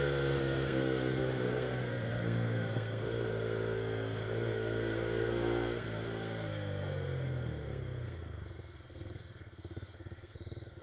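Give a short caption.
Yamaha R15's single-cylinder four-stroke engine through an aftermarket Akrapovic exhaust, heard while riding.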